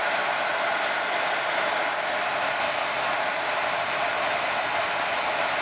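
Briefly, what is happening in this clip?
JMW MA6001A hair dryer running, a steady rush of blown air.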